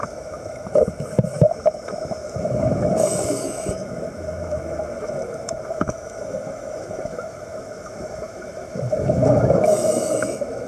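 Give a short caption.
A scuba diver breathing through a regulator, heard underwater.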